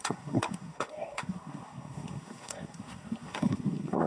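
A few sharp knocks or clicks, about four in the first second and a half and fainter ones after, over a low background murmur.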